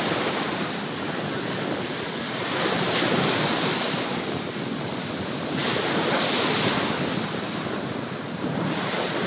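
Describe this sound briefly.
Small Mediterranean waves breaking and washing up a sandy beach.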